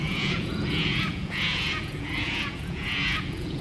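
A bird calling five times in an even series, about one short call every 0.7 seconds, over a steady low rumble.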